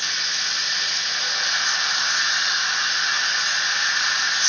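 Cavitron ultrasonic dental scaler running with its water spray, a steady high-pitched hiss and whine. It is vibrating a temporary resin-bonded bridge to loosen it for removal.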